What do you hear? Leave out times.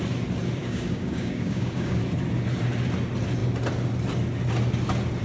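Three-phase electric arc furnace from the 1970s melting scrap steel. The arcs give a loud, steady, deep electrical buzz with irregular crackling and cracks all through.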